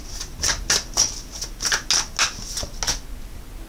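A deck of tarot cards being shuffled by hand: a run of crisp card flicks and snaps, stopping about three seconds in.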